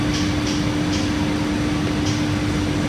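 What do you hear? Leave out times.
Alstom Metropolis C830C metro train heard from inside the car, running steadily and coming into a station: a continuous rumble of wheels on rail under a constant hum from the train's traction equipment, with a few faint clicks.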